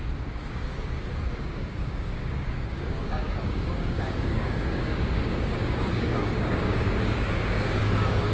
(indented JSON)
{
  "title": "Sung Chiang road - Sitting on the roadside",
  "date": "2012-10-09 15:23:00",
  "latitude": "25.04",
  "longitude": "121.53",
  "altitude": "12",
  "timezone": "Asia/Taipei"
}